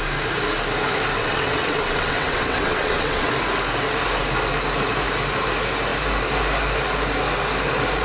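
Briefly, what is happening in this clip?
Liquid detergent mixing tank running, its agitator motor giving a steady machine drone as the paddle stirs the detergent.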